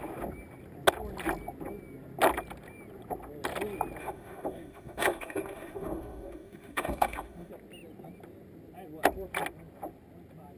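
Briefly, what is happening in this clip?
Racing kayak paddle strokes.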